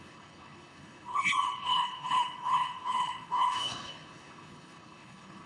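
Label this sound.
animal call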